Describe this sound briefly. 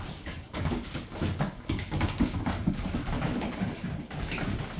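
Puppies' claws and paws scrabbling and clicking on a hardwood floor as they chase and romp, with many quick taps and scuffs.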